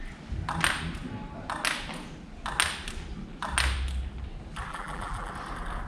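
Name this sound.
table tennis ball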